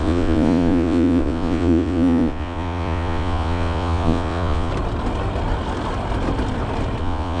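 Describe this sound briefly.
Off-road dirt bike engine running while riding.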